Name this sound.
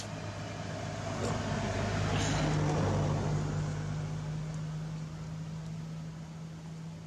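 vehicle engine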